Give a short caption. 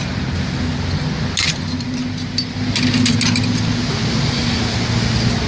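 Steady low hum of road traffic.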